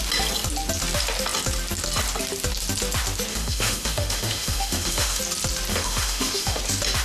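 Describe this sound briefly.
Akara bean fritters deep-frying in hot oil in a shallow pan: steady sizzling and crackling.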